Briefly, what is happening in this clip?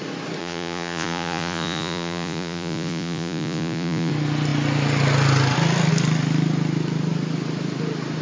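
Motor vehicles passing one after another.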